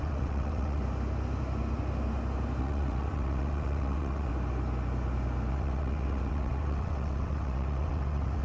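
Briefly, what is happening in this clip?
Heavy diesel engines of earthmoving machinery running steadily under load.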